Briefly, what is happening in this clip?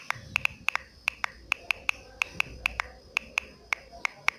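Phone touchscreen keyboard clicks, one short click per key tapped while typing, in quick irregular runs with a few brief pauses between words.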